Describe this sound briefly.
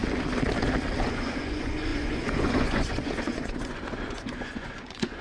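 Transition Sentinel full-suspension mountain bike rolling down a dirt trail over roots.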